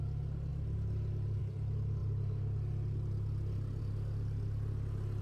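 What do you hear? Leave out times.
Toyota Dyna truck engine running steadily while the truck is bogged on grass and its rear wheels spin: the front end is too heavy, so the front sinks and the back end loses grip.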